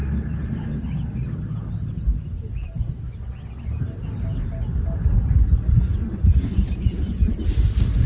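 An insect chirping at a steady, even pulse of about two to three high chirps a second over a low rumble. The chirping stops about five and a half seconds in, and louder hissing noise takes over.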